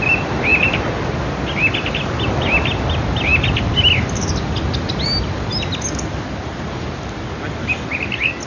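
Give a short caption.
Small birds chirping in short, quick series again and again, over a faint low rumble.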